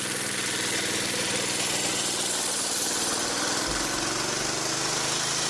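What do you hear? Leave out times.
Small single-cylinder mini bike engine, its governor disconnected, run hard.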